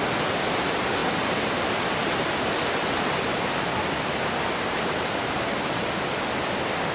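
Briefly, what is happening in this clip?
Lower Yosemite Fall: the steady, unbroken rush of falling water.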